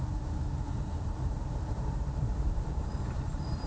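Steady low rumble of a car's engine and road noise, heard from inside the cabin of a moving taxi.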